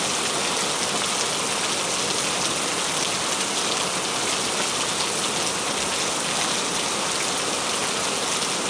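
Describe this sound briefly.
Steady heavy rain: a dense, even hiss of falling rain with a few faint drop ticks.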